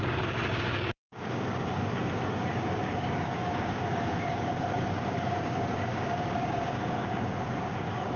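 John Deere 5105 tractor's diesel engine running for about a second and a half, cut off suddenly. Then a combine harvester runs steadily while its unloading auger pours wheat grain into a trailer, with a steady whine through the middle.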